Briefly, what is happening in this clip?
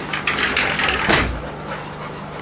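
Golden retrievers panting and moving about on a hard floor.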